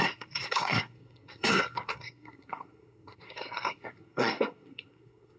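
A kitten chewing wet cat food in irregular bursts, which stop about four and a half seconds in.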